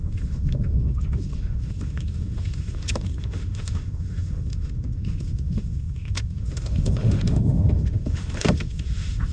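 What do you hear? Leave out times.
Water sloshing around a fishing kayak on the open sea, over a steady low rumble of wind, with a few sharp knocks and clicks from gear being handled.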